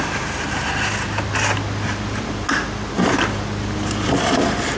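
Small 5–6 RPM synchronous turntable motor running, a faint steady hum, as it slowly turns a PVC prop arm. A sharp click a little under three seconds in and two brief clattering bursts after it come from the arm's loose bolt-and-washer mount and the hand holding the base.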